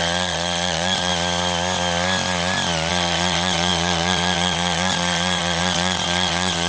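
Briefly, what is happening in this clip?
Ching Yee CY80 5 HP power tiller's small engine running steadily under load as its rotary tines churn the soil, the pitch wavering slightly as the load changes.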